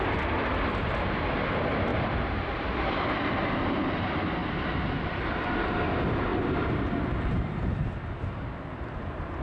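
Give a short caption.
Boeing 777's twin jet engines running at high power on the runway.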